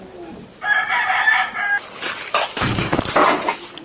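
A rooster crows once, a steady call of about a second starting about half a second in. It comes after a single knock on a wooden door and is followed by scuffling noise near the end.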